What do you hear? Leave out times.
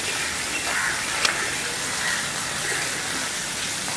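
Birds calling on and off over a steady hiss, with faint voices in the background.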